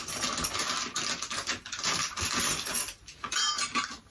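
Small metal screws and fittings clinking and rattling in a plastic hardware bag as it is rummaged through, a dense run of irregular clicks with the bag crackling, louder about three and a half seconds in.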